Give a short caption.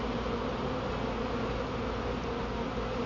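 Many honey bees buzzing steadily around a colony opened up in a wall void.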